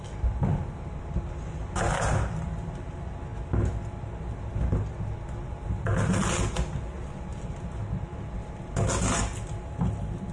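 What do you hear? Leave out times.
Kitchen knife cutting through a hard-skinned pumpkin and striking a wooden cutting board.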